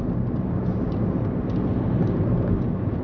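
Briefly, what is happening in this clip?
Car interior.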